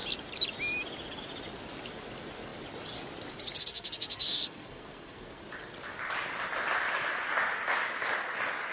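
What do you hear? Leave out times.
Bird calls.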